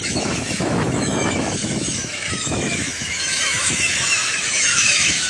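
A large flock of gulls calling, many cries overlapping throughout. A low rumble runs under them, loudest in the first half.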